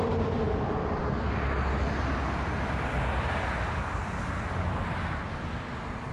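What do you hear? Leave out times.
Motor-vehicle noise passing by.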